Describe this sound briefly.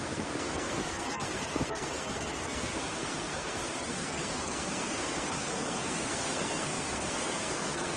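Rough sea surf breaking and washing onto the shore, a steady rushing noise.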